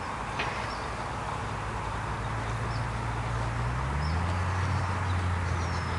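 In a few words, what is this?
engine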